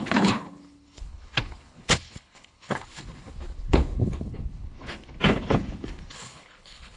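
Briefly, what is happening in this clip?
Junk being hauled out of an old shed and dropped: irregular thumps, knocks and clatters of old rusty metal tubs, pots and boxes, some with a brief ringing after the hit.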